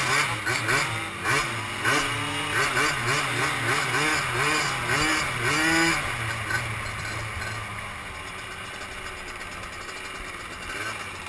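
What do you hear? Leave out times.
Youth 90 cc quad (ATV) engines idling and revving.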